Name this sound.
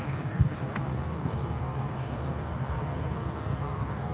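insects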